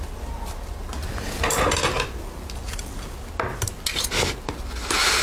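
Soft, sticky rice cakes handled on a metal plate: a rustly burst of pulling and rubbing about one and a half seconds in, then a string of sharp clicks and taps against the plate, and another rustly burst near the end.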